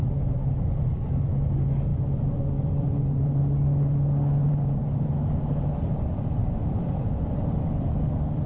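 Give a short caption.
JR Kyushu 817 series electric train running at steady speed, heard from inside the car.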